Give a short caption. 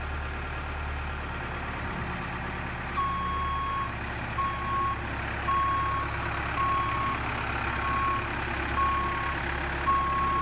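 2001 New Holland LB75B backhoe loader's diesel engine running steadily while the hoe arm is worked.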